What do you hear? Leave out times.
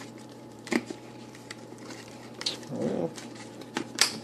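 Plastic blister pack and its cardboard backing being handled and pried apart by hand: scattered crackles and sharp clicks of stiff plastic, with a few louder snaps.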